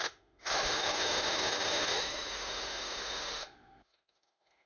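Cordless impact wrench running the clutch hub nut down on a motorcycle engine being reassembled. After a short blip it runs for about three seconds, a little quieter in the second half, then stops suddenly.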